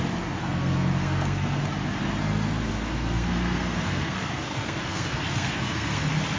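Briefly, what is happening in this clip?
Street traffic noise.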